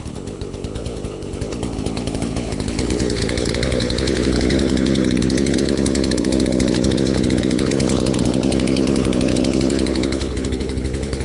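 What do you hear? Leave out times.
Poulan Pro 18-inch two-stroke gas chainsaw just started and blipped up and down several times.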